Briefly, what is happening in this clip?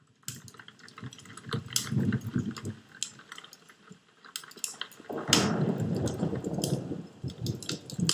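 Wood fire crackling.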